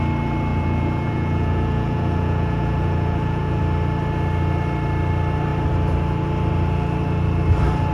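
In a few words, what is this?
subway car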